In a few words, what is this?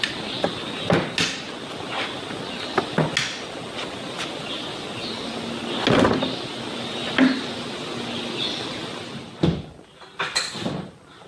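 knocks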